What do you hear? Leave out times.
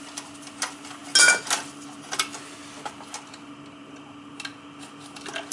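Hand tools and wire ends clicking, snipping and clinking in irregular clusters as electrical wires are stripped and spliced together, over a faint steady hum.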